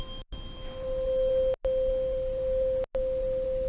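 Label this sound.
tuning fork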